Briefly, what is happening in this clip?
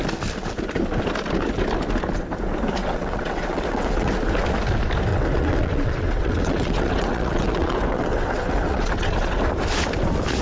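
Mountain bike riding downhill on a rough, stony dirt trail: steady tyre noise over gravel with frequent rattles and knocks from the bike, over a low rumble.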